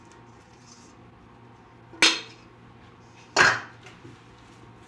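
Two sharp metallic clanks from a stainless steel mixing bowl, about a second and a half apart, each with a short ring.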